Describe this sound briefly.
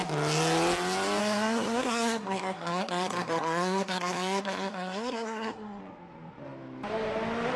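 Drift car engines revving hard, pitch swinging up and down with the throttle, over squealing tyres as the cars slide.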